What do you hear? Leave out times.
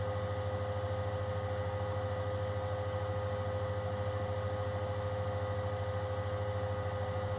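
Steady electrical hum and hiss with a constant mid-pitched whine, unchanging and with no other event.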